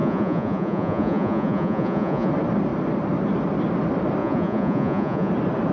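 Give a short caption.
Steady cabin noise inside a Boeing 737 in flight on its landing approach: engine and airflow rumble heard from a window seat over the wing, unchanging in level and pitch.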